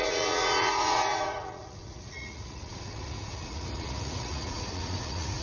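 Norfolk Southern GE Dash 9 diesel locomotive's air horn sounding a long blast at the grade crossing, cutting off about one and a half seconds in. Then the low rumble of the lead Dash 9 engines passing close, building toward the end.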